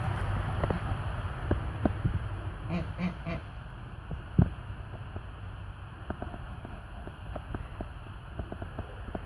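Light rustling and small snaps of lemon-tree leaves and twigs as hands handle them, over a soft outdoor background. About two and a half seconds in, an animal gives three short calls in quick succession.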